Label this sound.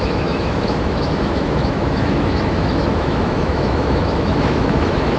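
freight train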